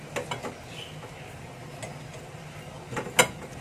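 A few light knocks and clicks from a raw chicken being handled in a glass bowl while it is stuffed: a small cluster about half a second in and two sharper ones a little after three seconds, over a low steady hum.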